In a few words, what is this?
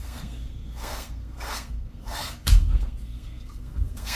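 dog brush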